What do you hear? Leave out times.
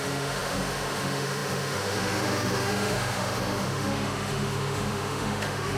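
Boom lift's engine running steadily as the basket is raised.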